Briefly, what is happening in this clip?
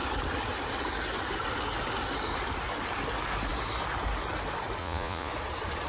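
Steady rushing noise of a creek running over gravel, with a low fluttering rumble underneath.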